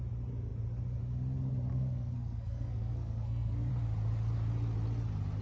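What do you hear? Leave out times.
Modified Suzuki Gypsy 4x4's engine running as it drives through shallow water, growing louder as it comes closer.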